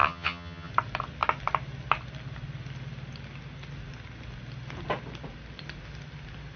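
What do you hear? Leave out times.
Chopped onion and crushed garlic frying in olive oil in a nonstick frying pan.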